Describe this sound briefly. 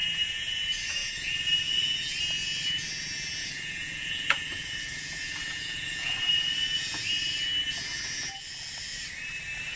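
Tropical forest ambience: a steady high-pitched insect drone.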